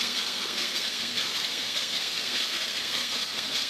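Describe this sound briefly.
Nilgiri Mountain Railway steam locomotive blowing off steam in a steady loud hiss.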